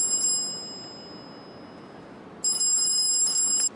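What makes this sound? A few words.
phone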